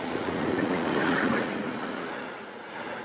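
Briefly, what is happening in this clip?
Freight train's container and trailer wagons rolling past at speed, a steady clatter of wheels on the rails that swells and fades as the wagons go by, with a few brief high wheel squeals.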